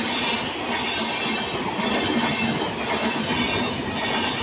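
Indian Railways passenger coaches passing close by at speed: a steady, loud noise of wheels running on the rails.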